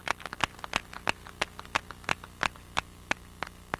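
Scattered hand clapping from a small audience, a few sharp claps a second, thinning out and stopping near the end.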